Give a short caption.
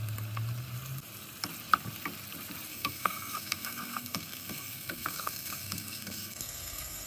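Food frying in hot oil in a pan while a utensil stirs it, scraping and tapping against the pan.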